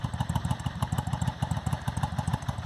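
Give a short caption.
Yamaha V Star 650 Custom's air-cooled V-twin engine idling steadily.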